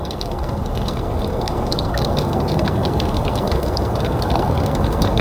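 Outdoor background rumble and hiss that slowly grows louder, with many light scattered crackling clicks.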